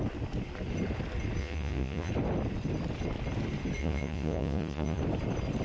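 Mountain bike rolling down rocky dirt singletrack: tyres running over loose stones and the bike clattering with many small, irregular knocks, heavy rough rumble underneath.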